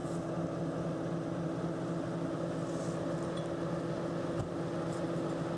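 A GAZ off-road truck's engine idling steadily, with an even low hum. A single short knock about four and a half seconds in.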